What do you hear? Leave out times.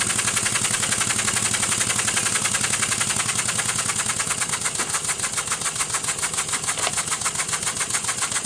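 Small double-acting oscillating-cylinder model steam engine running fast on compressed air: a rapid, even stream of exhaust puffs over a steady air hiss.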